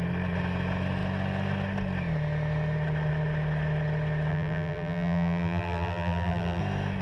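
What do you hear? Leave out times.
Motorcycle engine pulling through the gears at road speed.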